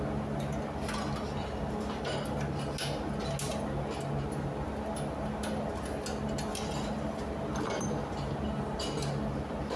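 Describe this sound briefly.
Irregular small metallic clicks and taps of hand tools and wires being worked at a fire suppression control box, over a steady low hum.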